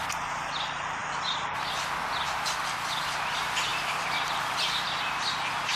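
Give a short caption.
Backyard ambience: many short, quick bird chirps keep coming over a steady outdoor hiss, with a faint low hum underneath.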